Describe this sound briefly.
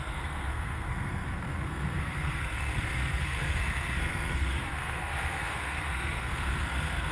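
Steady rush of wind buffeting the microphone of a camera mounted on a hang glider in flight, strongest in the bass.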